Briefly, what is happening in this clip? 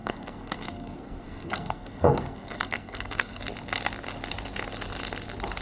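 A thin plastic bag crinkling irregularly as it is squeezed and shaken to empty spice mix into a bowl of breadcrumbs.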